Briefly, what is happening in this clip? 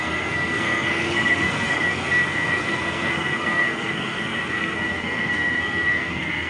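Heavy dump trucks' diesel engines running and driving on a construction site, a steady low rumble that rises and falls.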